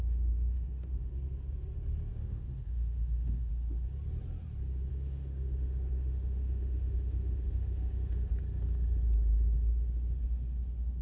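A car driving along a road, heard from inside the cabin: a steady low rumble of engine and tyre noise.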